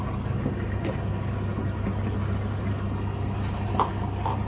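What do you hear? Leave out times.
Laundry being stuffed by hand into a front-loading washing machine: soft rustling of fabric with scattered light knocks and clicks over a steady low hum.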